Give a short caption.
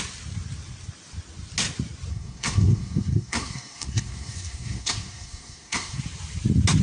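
Woody stems cracking in thick brush as it is cut or broken by hand.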